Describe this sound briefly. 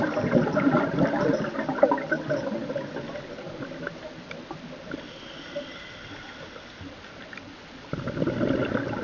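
Scuba diver's exhaled breath bubbling out of the regulator, heard underwater.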